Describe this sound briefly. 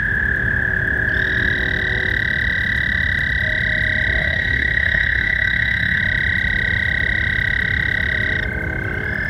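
Chorus of frogs trilling.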